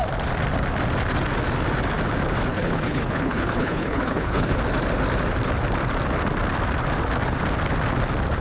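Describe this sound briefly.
A wooden roller coaster train running at speed, its rumble and rattle on the track mixed with heavy wind noise on the microphone of a rider's camera. The noise is loud and steady throughout.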